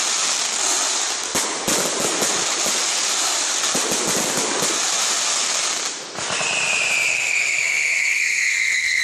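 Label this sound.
fireworks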